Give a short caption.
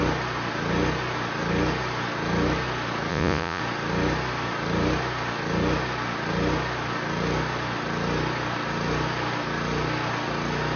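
Champion generator's Honda GX270-clone single-cylinder engine running on propane.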